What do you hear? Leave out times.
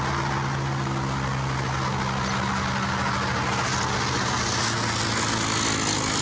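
Airbus A320neo's CFM LEAP-1A turbofan engines at takeoff thrust during the takeoff roll: a loud, steady roar with a low hum underneath.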